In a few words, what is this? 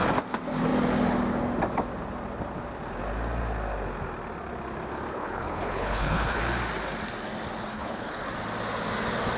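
train and cars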